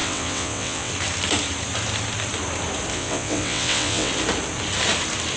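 Clear plastic wrapping crinkling and rustling as it is pulled and crumpled off a small guitar, with a sharper crackle about a second in.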